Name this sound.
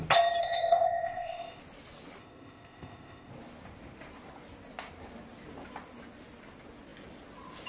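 metal clang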